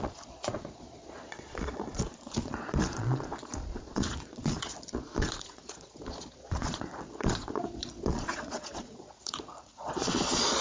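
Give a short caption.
Close-miked chewing and wet mouth smacks of a person eating rice with dum aloo potato curry by hand, full of many short, sharp clicks.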